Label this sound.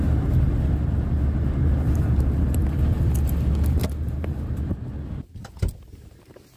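car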